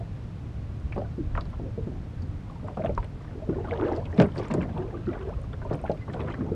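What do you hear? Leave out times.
Small waves lapping and slapping irregularly against the aluminum hull of a fishing boat, over a steady low rumble.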